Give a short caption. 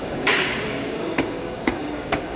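A large knife chopping into a spangled emperor (sheri) fish on a cutting board.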